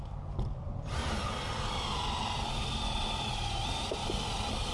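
Powered windshield cut-out tool switching on about a second in and running steadily as it cuts through the urethane bead holding the windshield, with a couple of light knocks near the end.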